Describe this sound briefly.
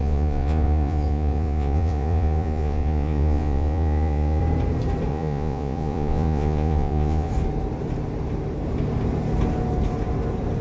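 Diesel bus engine and transmission working under way, a steady low drone with a gearbox whine that rises and falls slowly as the bus gathers speed and eases off.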